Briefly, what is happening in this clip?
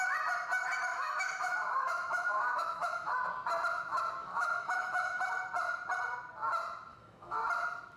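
Goose call blown in a contest routine.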